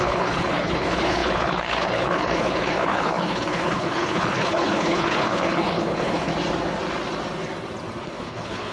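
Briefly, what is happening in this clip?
Federal Police helicopter flying past, its rotor and engine making a steady drone.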